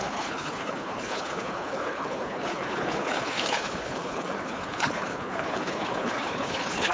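Steady wind and water noise with no clear engine tone. A few short ticks come about three and a half, five, and seven seconds in.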